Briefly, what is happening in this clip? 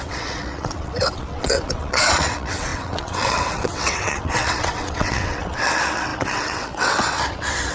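A hiker breathing hard on a steep climb.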